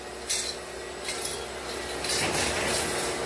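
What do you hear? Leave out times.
Shop vacuum running steadily through the hose of a pole sander.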